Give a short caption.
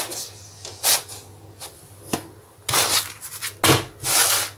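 A folded cloth pressing and rubbing a roti on a hot iron tawa.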